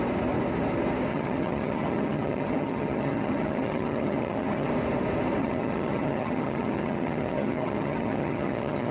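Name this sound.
ship machinery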